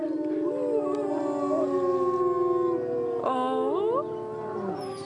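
Several wolves howling together, long held notes at different pitches overlapping, with a new howl rising in pitch about three and a half seconds in.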